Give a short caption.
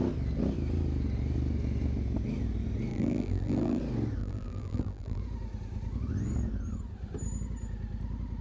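Honda Africa Twin's parallel-twin motorcycle engine running loud, revving up and dropping back several times.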